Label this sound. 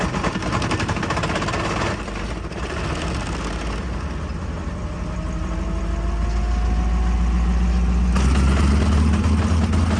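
race car engine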